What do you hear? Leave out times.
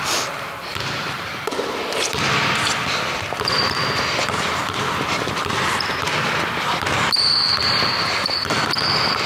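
A basketball bouncing repeatedly on a hardwood gym floor, the bounces coming faster later on as the ball is dribbled into a move.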